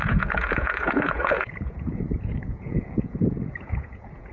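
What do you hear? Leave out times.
Sea water sloshing and gurgling around an action camera held half in the water while snorkelling.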